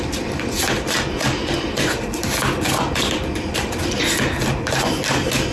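A deck of oracle cards being shuffled by hand, overhand style: faint, quick card slaps and rustles, several a second.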